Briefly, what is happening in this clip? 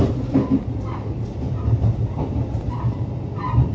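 Low, steady rumble of a 183-series diesel railcar heard from inside its vestibule, with a few sharp knocks.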